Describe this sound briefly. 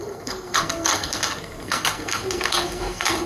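A plastic Rubik's cube being turned quickly by hand.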